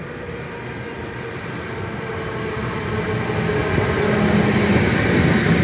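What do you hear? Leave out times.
Siemens Vectron electric locomotive hauling a train of ÖBB Nightjet coaches through a station.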